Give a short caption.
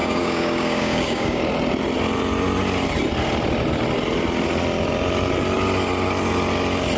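Brush cutter's small engine running steadily at high speed while cutting grass, its pitch wavering up and down without pause.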